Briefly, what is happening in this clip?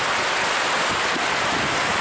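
Surf breaking steadily on a sandy beach, mixed with wind rushing over the microphone.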